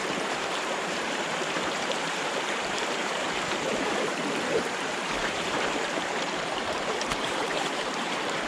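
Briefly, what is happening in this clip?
Shallow river water rushing and rippling steadily over a rocky bed, heard up close.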